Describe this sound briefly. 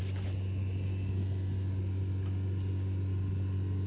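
A small engine running steadily at a constant speed, a loud low hum that does not change pitch.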